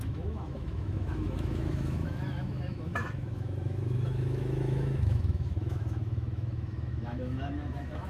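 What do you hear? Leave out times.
A steady low engine hum, with indistinct voices and a few sharp metallic clicks.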